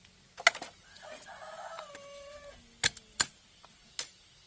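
Machete blade striking and shaving a thin bamboo strip, six sharp knocks. A rooster crows once in the middle, one call of under two seconds that drops in pitch at the end.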